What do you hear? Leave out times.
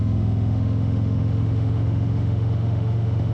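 Touring motorcycle engine running steadily at road speed, heard from a camera mounted on the bike.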